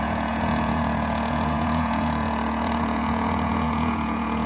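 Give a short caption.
Backpack mist blower's small two-stroke engine running steadily as it blows granular fertilizer out through its tube, slowly growing fainter as the operator walks away.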